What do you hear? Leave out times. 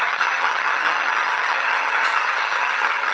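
Audience clapping steadily.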